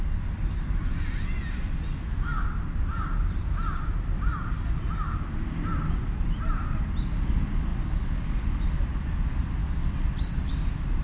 path, Shoseien, Kyoto - ...
garden sonority, steps, gravel path
Kyōto-fu, Japan, 31 October 2014